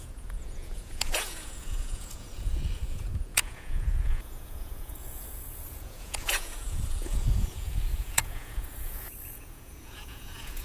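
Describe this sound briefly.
Wind buffeting the microphone in an uneven low rumble, with about half a dozen sharp clicks scattered through it.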